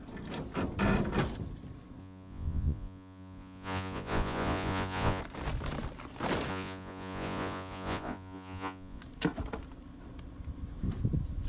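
Handling noise: irregular knocks and clatter with a longer stretch of scraping and rustling in the middle, as objects are picked up and moved about.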